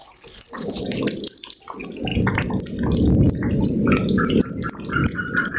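Low rolling thunder over tropical rain, building about two seconds in and dying away near the end, with scattered drips. A pulsing frog chorus drops out at the start and comes back as the rumble fades.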